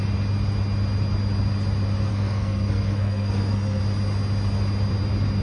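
Heavy rain falling, with a steady low mechanical hum under it and a faint high whine.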